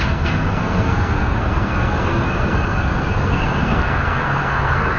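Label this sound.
road traffic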